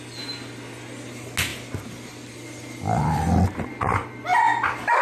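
Pit bull play-growling, then giving three short, sharp barks in rough play. A single sharp click comes a little earlier.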